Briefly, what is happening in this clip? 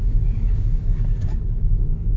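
Steady low rumble of road and tyre noise inside the cabin of an MG5 electric estate car while it is being driven.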